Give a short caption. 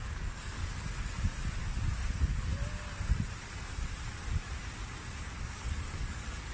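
Plaza fountain's many vertical water jets splashing steadily back into their stone basins, a constant even hiss.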